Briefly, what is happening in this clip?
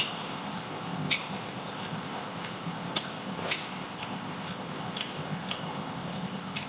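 A man chewing fried fish and rice.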